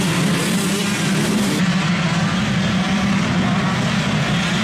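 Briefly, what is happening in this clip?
Many enduro dirt bike engines running and revving at once, merged into one dense, steady mass of engine noise with no single bike standing out.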